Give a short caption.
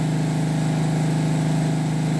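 An engine running at a steady speed.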